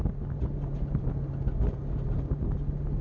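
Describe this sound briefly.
Polaris RZR side-by-side cruising on a gravel road: its engine drone holds one steady pitch that slowly sinks.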